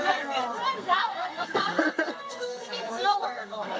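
Chatter: several young male voices talking over one another.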